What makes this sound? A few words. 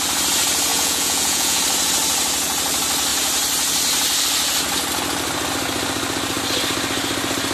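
sawmill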